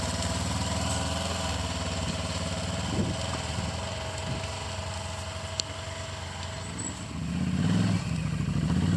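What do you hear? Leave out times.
ATV engine pulling at low speed on rough trail, its pitch rising and falling with the throttle.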